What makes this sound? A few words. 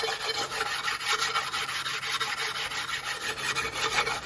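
wood rubbing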